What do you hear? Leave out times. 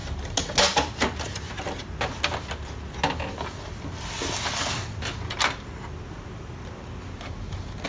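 Clicks and knocks from the plastic casing and open panels of an HP Color LaserJet Pro MFP M181fw laser printer as it is handled and turned on a bench.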